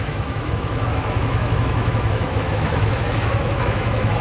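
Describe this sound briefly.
Chevrolet Corvette C2 Stingray's V8 idling with a steady low rumble as the car creeps forward at walking pace.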